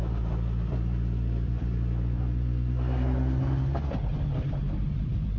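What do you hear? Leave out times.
Suzuki Bandit 1200's inline-four engine running steadily at low revs.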